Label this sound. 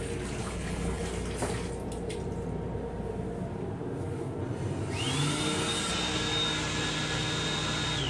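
hand dryer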